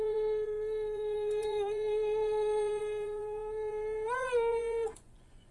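A person humming one long, steady, fairly high note that lifts briefly near the end and stops about four and a half seconds in.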